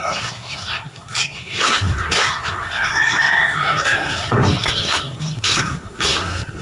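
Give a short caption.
Chickens clucking, with a rooster crowing.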